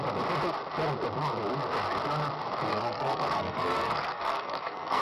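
Weak shortwave AM broadcast played through a receiver: a man talking in Spanish, muffled and hard to make out under steady hiss and static.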